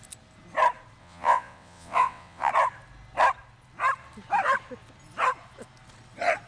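A small dog barking repeatedly in play: about ten short, high barks, a little more than one a second.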